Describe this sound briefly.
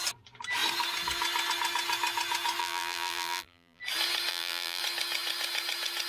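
Cordless battery-powered grease gun pumping grease into the mixer wagon's grease fittings.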